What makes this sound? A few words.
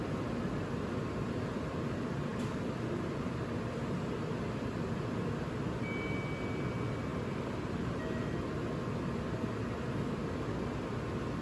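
train station ambience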